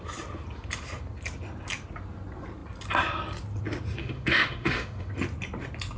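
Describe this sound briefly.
A person chewing a mouthful of rice and curry close to the microphone, with frequent small mouth clicks.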